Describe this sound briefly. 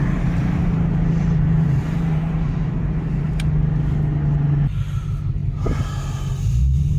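Lexus IS F's V8 exhaust heard from a car following it, running at a steady drone over road and wind noise.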